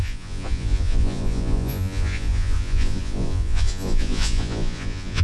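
Mountain bike riding fast down a wet dirt trail: wind buffeting the microphone, with the rumble and rattle of the bike over the ground. Two sharp knocks come close together near the end as it hits bumps.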